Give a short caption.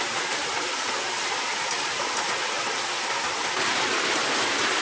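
Water of a small stream rushing and splashing over rocks at a little cascade, a steady rushing that jumps louder and softer in steps.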